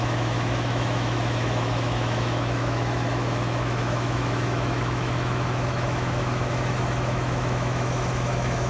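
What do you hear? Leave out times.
Tractor engine running steadily under load with a forage chopper cutting and blowing corn: a constant low engine hum under a dense rushing noise.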